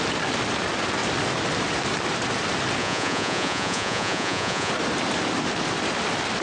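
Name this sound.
rain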